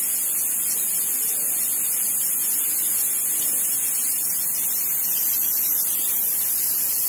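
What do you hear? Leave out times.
Leaking hose hissing.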